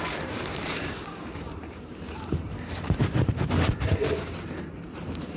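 Close rustling of woven sack bedding, with a burst of soft, low thumps about three to four seconds in.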